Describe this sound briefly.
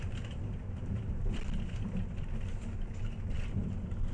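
Cabin sound of a Hyundai New Super Aerocity city bus on the move: steady engine and road noise. Louder bursts of rattling come through several times.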